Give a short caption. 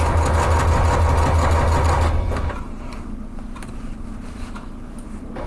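Juki sewing machine stitching through fabric in two runs.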